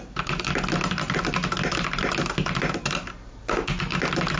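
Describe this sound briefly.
Keychron K12 60% hot-swap mechanical keyboard typed on fast and continuously: a dense stream of key clacks broken by a few brief pauses, from the stock board with its hollow, unfoamed case.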